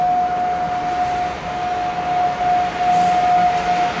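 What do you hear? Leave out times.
PKP InterCity EU44 Husarz electric locomotive approaching and passing with its passenger coaches, a steady high whine running throughout.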